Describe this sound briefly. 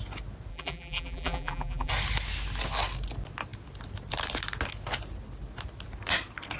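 Close-up handling sounds of photocard packing: plastic card sleeves and a hard plastic card holder rustling and crinkling, broken by many sharp clicks and taps as the card and holder are pressed and slid into place.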